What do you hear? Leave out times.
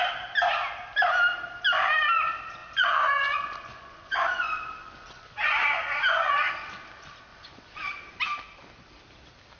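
Young beagle hounds baying as they run a rabbit's track, their calls coming in quick strings.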